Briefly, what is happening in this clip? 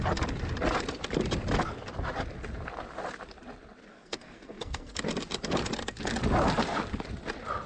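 Electric mountain bike rattling and knocking as it rides down a rough trail, with a steady low rumble underneath.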